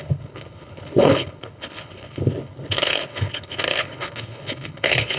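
A green-scaled Victorinox Bundeswehr pocket knife is picked up off a wooden tabletop and handled. There is one sharp knock about a second in, followed by several short scrapes and rustles.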